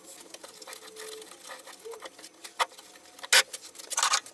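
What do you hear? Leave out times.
Irregular scratching, rustling and light knocks as ceramic fibre insulation blanket is cut with a knife and pressed into a thin steel shell on a workbench.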